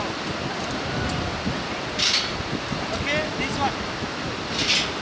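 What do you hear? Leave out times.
Steady rushing of a fast mountain river, with short voice calls and shouts breaking in now and then.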